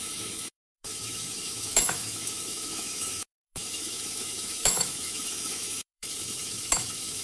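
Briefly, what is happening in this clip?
Steady hiss of a kitchen.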